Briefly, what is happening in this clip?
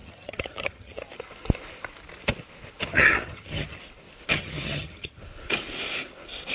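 An ice axe being planted into snow and crampons scraping on rock, giving scattered knocks and scrapes, over the climber's breathing as he works up mixed ground.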